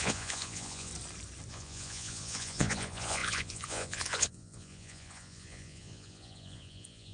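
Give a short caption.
Dry earth being crumbled by hand into a metal basin of water: crumbs and powder pattering and sloshing into the water in dense, uneven bursts.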